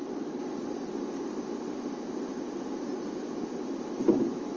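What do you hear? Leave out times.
Safari vehicle engine idling, a steady low hum.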